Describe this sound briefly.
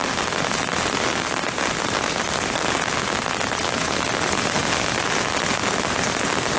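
Steady rain, with many separate drops ticking on a hard surface.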